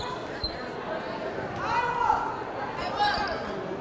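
A basketball bouncing on a hardwood gym floor, with one clear thump about two-thirds of a second in, amid echoing voices and chatter in a large gymnasium.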